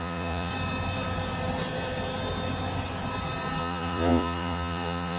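Battery-powered hydraulic crimper's pump motor running steadily as it presses a lug onto a transformer low-voltage cable: a steady machine drone with several held tones.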